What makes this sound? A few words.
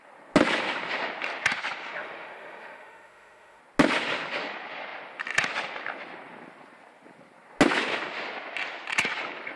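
fireworks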